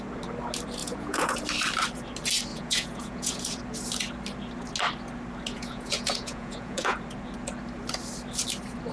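A trading card being handled and slid into a rigid plastic card holder: scattered short plastic clicks, scrapes and rustles, with the two sharpest clicks about four and a half and six and a half seconds in.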